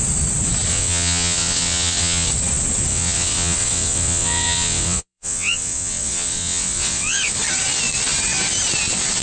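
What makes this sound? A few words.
bulbul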